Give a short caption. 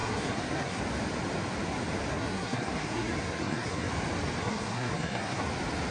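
Ocean surf breaking along a flat sandy beach: a steady, unbroken rush of waves.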